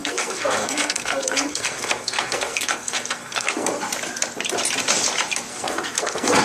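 A hand stirring and squishing homemade glue-and-borax slime in a plastic bucket, making scattered small clicks and taps, with one louder knock about six and a half seconds in; children's voices murmur quietly in the room.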